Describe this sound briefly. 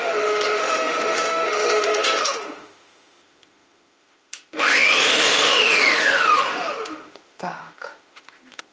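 Starwind SPM7169 planetary stand mixer running empty with its wire whisk, with a soft, quiet motor whine.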